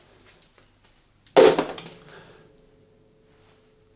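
A single sharp hit about one and a half seconds in that dies away within half a second, leaving a faint steady tone ringing on.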